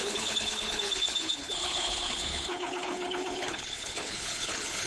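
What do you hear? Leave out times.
Heavy electric drill boring through a steel truck chassis rail, the bit squealing in a steady whine that shifts pitch a few times as it cuts.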